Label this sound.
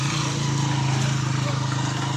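engine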